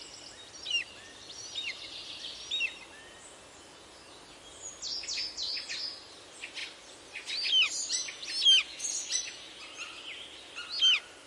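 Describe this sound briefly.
Wild birds calling: many short, sharp chirps and whistles, some sliding down in pitch, over a steady background hiss.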